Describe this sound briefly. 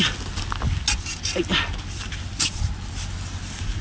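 A hoe chopping into hard, dry cracked soil: irregular sharp strikes of the blade and clods of earth breaking loose, over a steady low rumble.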